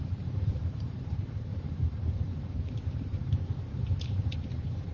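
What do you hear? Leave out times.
Steady low background rumble, with scattered faint rustles and light taps from craft material being handled.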